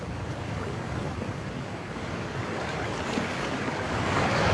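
A steady wash of sea water and wind that slowly swells louder toward the end.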